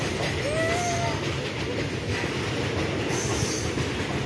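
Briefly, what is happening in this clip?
Freight train of covered goods wagons rolling past on the track beside the platform: a steady, loud rumble and clatter of steel wheels on rails.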